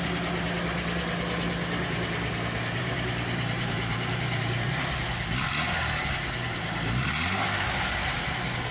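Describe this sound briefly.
A 1954 Plymouth Belvedere's flathead straight-six engine idling steadily.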